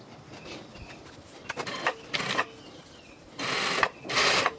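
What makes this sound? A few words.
sewing machine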